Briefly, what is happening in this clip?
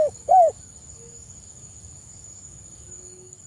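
Spotted dove cooing softly.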